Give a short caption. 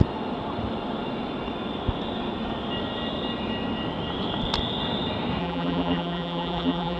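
Steady rumble of passing vehicles.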